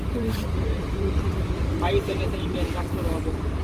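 Low, indistinct talking in the background over a steady low hum.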